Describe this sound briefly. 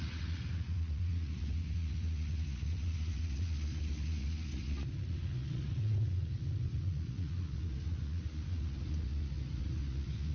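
Classic car and hot rod engines rumbling low as the cars cruise slowly past one after another.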